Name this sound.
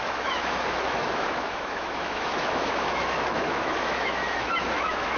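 seagull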